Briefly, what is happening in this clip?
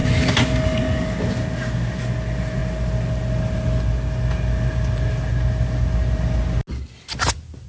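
Domestic cat meowing.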